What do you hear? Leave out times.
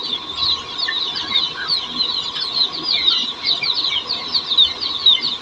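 A large flock of young chicks peeping continuously, many short falling peeps overlapping into a dense chorus.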